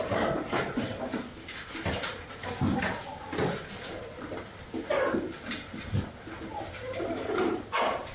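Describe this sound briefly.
Soft, wavering animal calls coming on and off.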